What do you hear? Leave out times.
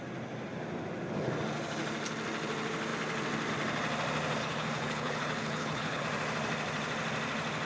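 Diesel generator set running steadily at constant speed, described as smooth, with an even low hum.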